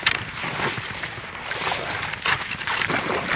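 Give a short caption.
Irregular crunching and sloshing of snow and ice slush being worked at an open hole in lake ice, a string of short scrapes and crunches.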